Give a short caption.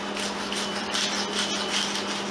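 A fillet knife slicing through a raw catfish on a paper towel, with soft, repeated scraping strokes of the blade through the flesh and against the paper.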